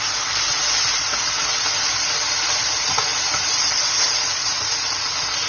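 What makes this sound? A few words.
frying meat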